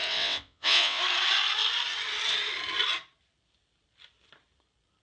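Single-cut mill bastard file scraping along the tops of a hand saw's steel teeth, jointing them level so none stand proud: a short stroke, then one long stroke of about two and a half seconds. Two faint ticks follow.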